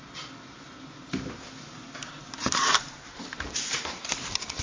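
Handling noise from a hand working the camera up close: a thump about a second in, a louder rustle near the middle, then a run of sharp clicks.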